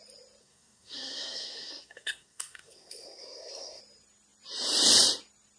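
Breathy hissing puffs, one louder puff about half a second in, a few small clicks, then one short, loud sneeze-like burst near the end.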